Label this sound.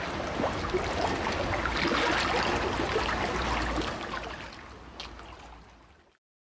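water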